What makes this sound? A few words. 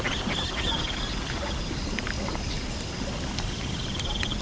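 insects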